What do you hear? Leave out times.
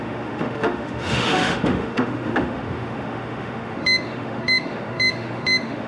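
Sharp Carousel microwave oven's control-panel beeper sounding one short high beep for each keypad press. There are eleven in all.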